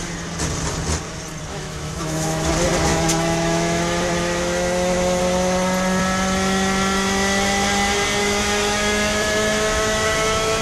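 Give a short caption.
In-car sound of a Gen3 Spec Racer Ford's four-cylinder engine at racing speed.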